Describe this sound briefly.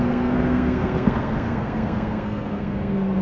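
Turbocharged SR20DET four-cylinder in a 1998 Nissan 200SX SE-R, heard from inside the cabin, accelerating hard at full throttle at 10 psi boost. The revs climb and drop sharply at three upshifts.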